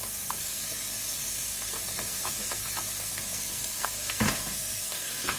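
Sponge with dish detergent scrubbing a small computer-mouse circuit board: soft rubbing with light scratchy ticks over a steady hiss, and one louder knock a little past four seconds in.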